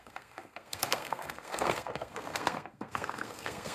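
Brown paper bag and plastic-wrapped food packets rustling and crinkling as hands rummage inside the bag. It is quieter for the first second, then busier and uneven.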